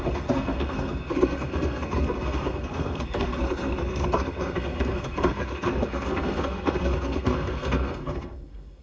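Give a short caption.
Gorenje WNEI front-loading washing machine in the main wash of a 90° cotton cycle.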